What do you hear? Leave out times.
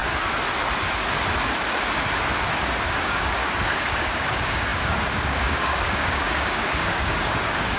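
Small waves washing in over a shallow sandy shoreline as a steady surf hiss, with an uneven low rumble of wind on the microphone.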